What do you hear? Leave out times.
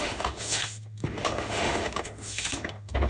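A handheld adhesive tape dispenser drawn in several short strokes across the back of a paper panel, each stroke a brief raspy zip with a few clicks.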